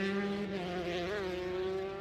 Unit 3 Within Snetterton Circuit, W Harling Rd, Norwich, United Kingdom - British Superbikes 2005 ... 125 qualifying ...
british superbikes ... 125 qualifying ... one point stereo mic to minidisk ... time approx ...